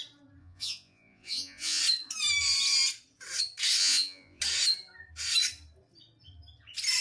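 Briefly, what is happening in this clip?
Caged samyong songbird singing in rapid, loud phrases of chirps and whistles.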